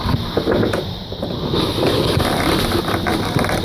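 Scattered small clicks and knocks as a skateboard wheel is fitted by hand onto the truck's metal axle.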